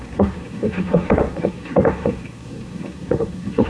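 Fabric ribbon rustling and scraping as hands pull and shape a bow on a metal gift tin, with irregular small clicks and taps, about eight in four seconds, over a faint steady hum.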